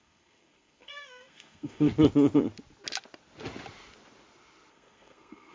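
Domestic cat meowing twice from under a blanket: a short wavering meow about a second in, then a lower, pulsing call a moment later. Brief rustles of the bedding follow.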